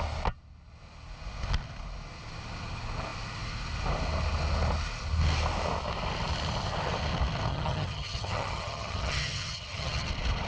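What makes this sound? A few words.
wind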